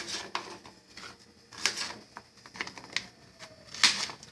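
Knife chopping garlic cloves on a plastic cutting board: irregular sharp taps of the blade striking the board, the loudest one near the end.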